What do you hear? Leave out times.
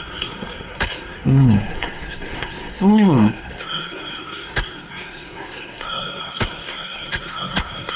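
A cow mooing: one long, wavering moo.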